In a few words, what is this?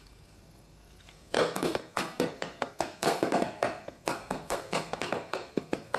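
hand claps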